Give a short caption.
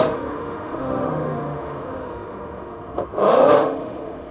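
Audi S5's 4.2-litre V8 with a downpipe exhaust accelerating hard from rest.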